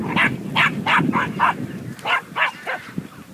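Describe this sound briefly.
A dog barking in short repeated barks.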